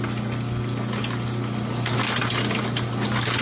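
American Straight Needle sewing machine stitching leather boot tops in two short runs, a rapid clatter of needle strokes starting a little past one and a half seconds in and again about a second later, over a steady low hum.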